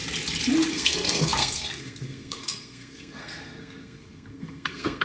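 Kitchen tap running into a sink, then shut off about one and a half seconds in, followed by a few light clicks and knocks.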